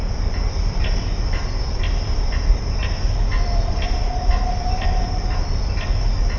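A wall clock ticking steadily, about two ticks a second, over a steady low background noise.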